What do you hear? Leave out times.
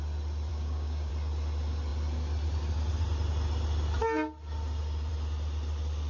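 Passenger train running, a steady deep rumble.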